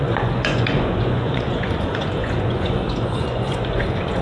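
Wet squelching with scattered light clicks as a spatula stirs raw chicken chunks through a ketchup-and-spice marinade in a glass bowl. The sharpest clicks come in the first second.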